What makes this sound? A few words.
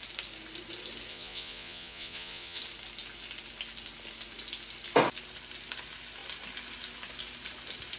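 wok frying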